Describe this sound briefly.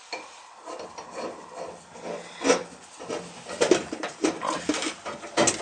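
Threaded metal pipe fittings and nipples being handled.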